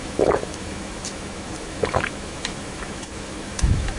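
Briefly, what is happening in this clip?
A few faint, separate sips of cola through a curly plastic drinking straw, with small mouth sounds between them.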